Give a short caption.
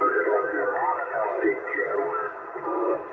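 Voices of distant CB stations coming from a Yaesu FT-450 transceiver's speaker as it is tuned across 27 MHz channels: thin, narrow-band radio speech with noise, none of it clearly intelligible.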